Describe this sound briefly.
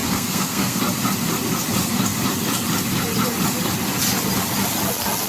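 Tube terminal assembly machine running, with its vibratory bowl feeder.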